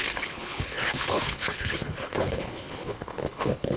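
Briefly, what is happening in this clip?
Pages of a picture book being handled and turned by hand: a run of short paper rustles, slides and scrapes.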